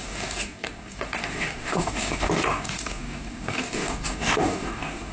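Cardboard box and shrink-wrapped packaging being handled as the box is opened: scattered light rustles and taps, with one sharper tap about four and a half seconds in.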